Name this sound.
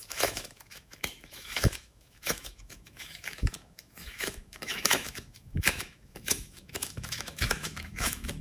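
clay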